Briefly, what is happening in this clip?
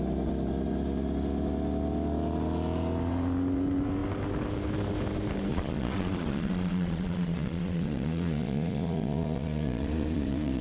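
Motorcycle engine running under load while riding fast, with heavy wind rush on the microphone.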